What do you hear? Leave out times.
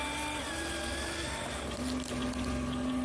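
Electric motors of a Huina 1593 RC excavator whining as the upper body slews round and the boom and arm move.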